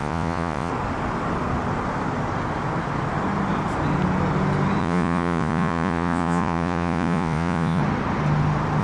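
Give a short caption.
Road traffic: a steady rush of cars.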